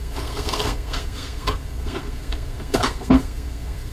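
Knife slicing through an onion on a plastic cutting board: a short scraping cut, then light taps of the blade on the board. About three seconds in comes a sharp clack, the loudest sound, as the knife is set down on the board.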